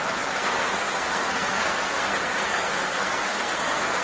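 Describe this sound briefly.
Heavy rain falling steadily on a road: an even, unbroken hiss.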